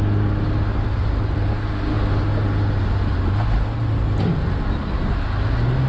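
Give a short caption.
Alfa Romeo Alfetta engine heard from inside the cabin while driving, holding a steady note.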